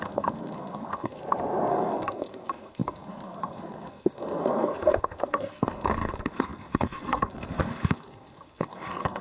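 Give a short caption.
Scuba diver breathing through a regulator underwater.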